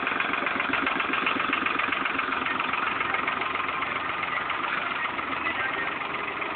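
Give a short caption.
New Holland tractor diesel engine running steadily under load as it drags a rear grading blade through soil.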